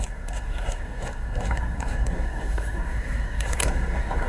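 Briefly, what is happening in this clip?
Light clicks and handling noise of small plastic and metal parts as they are fitted by hand onto a rotary tool's flexible-shaft handpiece, with a faint steady high tone beneath.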